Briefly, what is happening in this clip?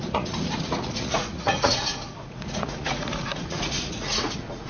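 Indistinct voices with scattered clinks of cutlery and dishes in a restaurant, over a steady low hum.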